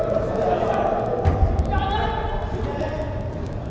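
Five-a-side football being played in an indoor hall: players' indistinct shouts and calls, with one dull thud of the ball being struck about one and a half seconds in.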